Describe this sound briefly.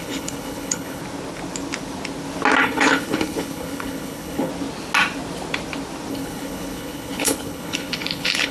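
Metal parts of a camera articulating friction arm and its crab-style super clamp clicking and clinking as they are handled and fitted together. Scattered sharp clicks.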